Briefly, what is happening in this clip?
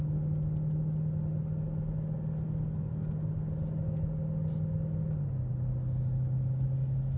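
Dodge Charger SRT Hellcat's supercharged 6.2-litre Hemi V8 heard from inside the cabin, pulling at a moderate, steady throttle.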